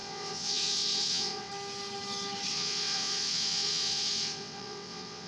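Wood lathe running with a steady motor hum while sandpaper pressed against the spinning wooden column hisses. The hiss comes in surges, loudest about a second in and again from about three to four and a half seconds, easing near the end.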